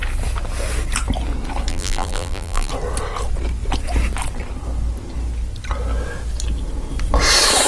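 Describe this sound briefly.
A person eating noodles: wet chewing and mouth sounds, broken by a few longer slurps.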